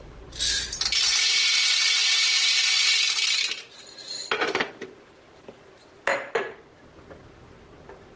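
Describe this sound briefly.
Espresso-making clatter.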